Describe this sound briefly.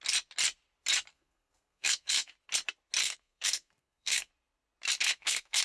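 A deer rattling call being clacked and ground together in irregular runs of sharp clacks with short pauses, imitating two bucks fighting during the rut to draw in deer.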